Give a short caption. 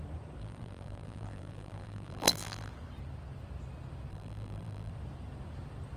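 Golf driver striking a ball off the tee.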